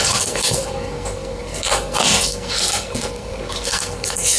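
Plastic-packed Mechanic stencil cards handled and shifted against each other: brief plastic rustles, the loudest about two seconds in and another near the end.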